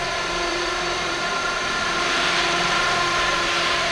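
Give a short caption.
450-size electric RC helicopter flying.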